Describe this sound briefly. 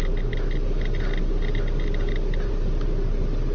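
Steady low hum inside a car.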